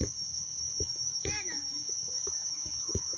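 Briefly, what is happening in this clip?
Soccer ball being dribbled on grass: a run of soft, irregular taps from the ball touches and footsteps, with a steady high whine behind them and a few brief distant calls.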